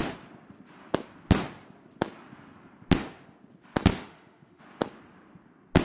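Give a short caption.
A Pirotecnia El Gato 'Sonora' 25-shot salute cake firing: sharp bangs of salute shells bursting in the air, each trailing off in an echo.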